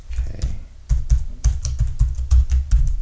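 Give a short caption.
Typing on a computer keyboard while entering an email address and password: a quick, irregular run of key clicks, each with a dull thud.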